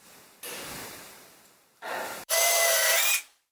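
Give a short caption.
Cordless drill-driver driving screws into the corners of the grinder's wooden body.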